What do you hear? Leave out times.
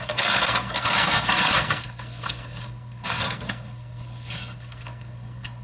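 Packaging being handled and opened.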